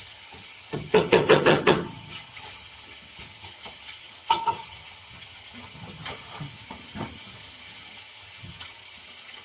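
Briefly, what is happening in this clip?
A wooden spoon stirring diced vegetables and rice in a stainless steel kettle, scraping and knocking against the metal, over a steady faint sizzle of the stew braising above a charcoal fire.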